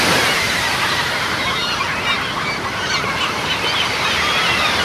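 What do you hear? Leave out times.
A large flock of gulls calling over one another, a dense chatter of short cries that swells in places, with surf washing on the shore behind.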